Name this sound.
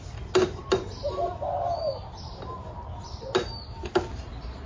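dove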